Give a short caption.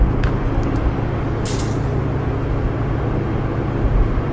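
Steady background hum and noise.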